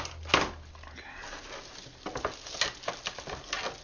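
A clear plastic blister tray being cut and pried open with a folding knife. There are two sharp snaps of the plastic near the start, then a run of small clicks and crackles as it is worked apart.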